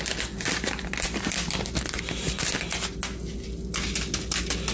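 Plastic bag of sesame seeds crinkling as it is handled to garnish the dish: a rapid crackling that thins out to a few scattered crackles after about three seconds.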